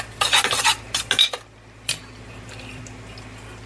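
A spoon stirring and scraping around a stainless steel mixing bowl, a fast run of clinks that stops about one and a half seconds in, with one more clink about two seconds in.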